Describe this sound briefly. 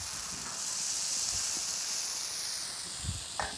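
Puda batter sizzling on a hot iron tawa over a wood fire: a steady hiss, with a few sharp clicks.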